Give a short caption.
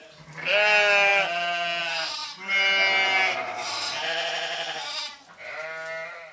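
A string of farm-animal calls.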